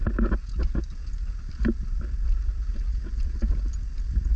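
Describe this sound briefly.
Footsteps crunching irregularly on a rocky dirt trail, with a steady low rumble of wind on the microphone.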